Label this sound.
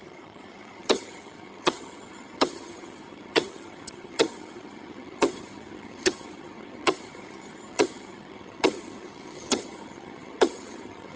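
knife chopping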